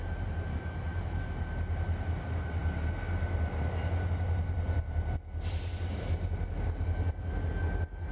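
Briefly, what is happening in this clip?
Pair of IHB EMD GP40-2 diesel locomotives passing close by, their turbocharged 16-cylinder engines running with a loud steady low rumble under a thin steady high tone.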